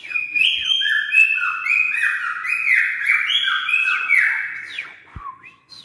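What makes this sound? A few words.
songbird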